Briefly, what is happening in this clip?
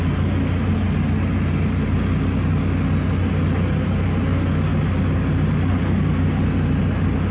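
Hydraulic excavators' diesel engines running steadily under working load, a continuous low drone.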